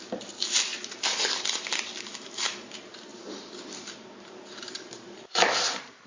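Dry, papery onion skin crackling and tearing as it is peeled off with a kitchen knife, then a couple of knife cuts through the onion onto a wooden cutting board near the end.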